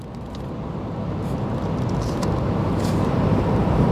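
Car road noise heard from inside the cabin while driving on a highway: a steady rumble of tyres and engine that fades in and grows louder over the first couple of seconds.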